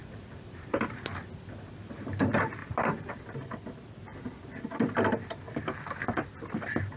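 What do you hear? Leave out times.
Sporadic knocks, taps and rustling from handling PEX tubing and fittings against wooden wall framing, with a few louder knocks spread through.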